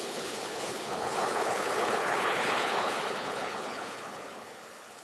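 Ocean surf: waves breaking and washing up a beach, a steady rushing that swells about halfway through and then fades away, cutting off abruptly near the end.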